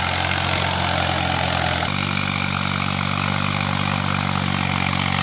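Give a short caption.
Eicher 480 tractor's diesel engine running steadily while it pulls a rotary tiller through a flooded field.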